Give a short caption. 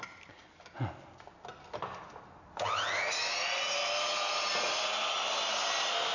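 Electric compound miter saw cutting through gypsum plaster cornice.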